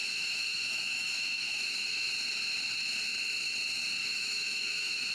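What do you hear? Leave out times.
F-15J Eagle fighter's twin turbofan jet engines running steadily on the ground after start, with a loud, high-pitched whine that holds one pitch throughout.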